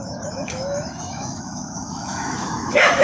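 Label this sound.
dog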